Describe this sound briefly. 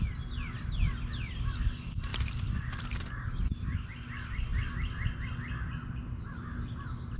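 Several backyard songbirds calling and singing together.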